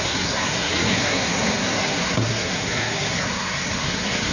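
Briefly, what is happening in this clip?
Rotary floor machine running with its pad spinning on carpet: a steady low drone.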